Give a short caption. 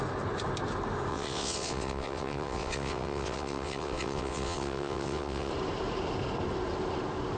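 Steady road and engine drone of a car being driven, heard from inside the cabin, with a constant hum.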